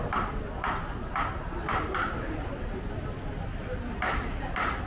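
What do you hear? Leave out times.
Hard-soled footsteps on stone paving.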